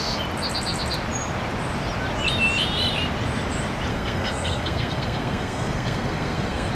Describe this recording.
a number of birds calling at a small lagoon behind the beach